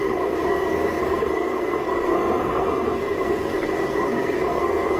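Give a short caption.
Waste-oil burner running, its flame firing steadily into the firebox with an even, continuous noise.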